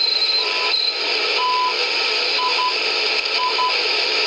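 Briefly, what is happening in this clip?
CHU Canada shortwave time signal heard through the HP 8920A service monitor's receiver.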